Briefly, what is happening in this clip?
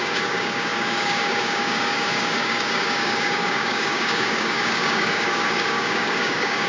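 John Deere 9780i CTS combine harvester running steadily, a dense mechanical din with a constant high whine over it.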